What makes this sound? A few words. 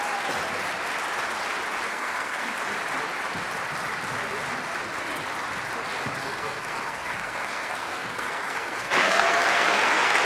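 applause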